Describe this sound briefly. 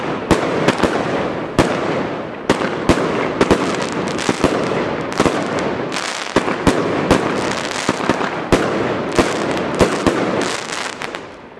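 A firework battery firing a fast run of aerial shots.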